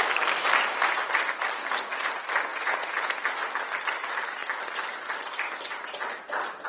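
An audience clapping, loudest at the start and slowly dying away until it stops near the end.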